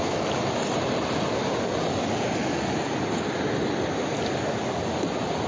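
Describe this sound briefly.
Shallow mountain river running over a stony bed, a steady rushing with a few faint ticks.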